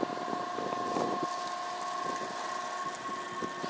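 Research ship's machinery running steadily: a constant hum with a high steady whine over a wash of noise. A few short irregular sounds come in the first second and a half.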